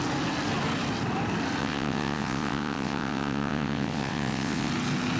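Several race pickup trucks' engines running hard together on a dirt track, a steady mix of engine notes that rise and fall as the trucks drive past.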